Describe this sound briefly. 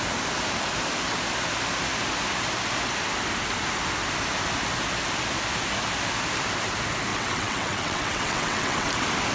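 Surf washing up on a sandy beach, a steady hiss of water over sand.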